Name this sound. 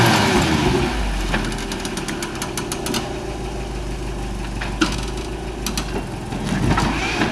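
truck engine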